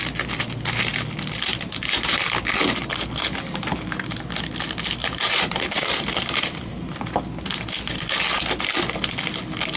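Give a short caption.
Plastic shrink-wrap being torn and crumpled off sealed trading-card boxes, in irregular crinkling bursts.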